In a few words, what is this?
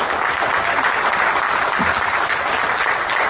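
crowd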